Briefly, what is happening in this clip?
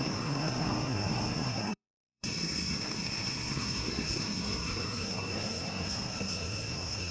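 Steady, high-pitched insect chorus, a shrill drone held at two pitches.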